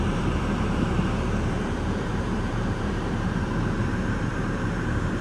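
Steady car cabin noise heard from inside the car: an even low rumble with a hiss over it, unchanging throughout.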